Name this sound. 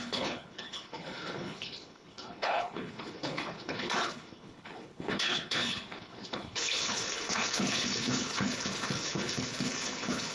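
frying oil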